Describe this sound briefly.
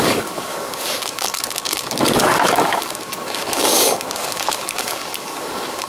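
Deep powder snow crunching and clothing rustling in irregular bursts, with a few sharp clicks, as a rider hauls and tips a stuck snowmobile lying on its side; the engine is not running.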